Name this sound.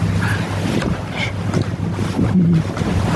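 room tone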